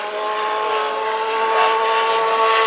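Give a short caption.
Large electric scale model BO-105 helicopter in flight: a steady whine from its electric drive over the noise of its rotor blades.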